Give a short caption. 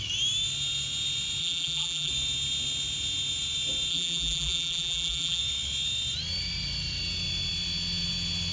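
Small coaxial-rotor toy RC helicopter flying, its motors and rotors making a steady high-pitched whine.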